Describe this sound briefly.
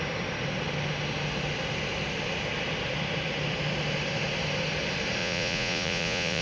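Airbus A319 jet engines running at taxi power: a steady rushing noise with a high, thin whine on top.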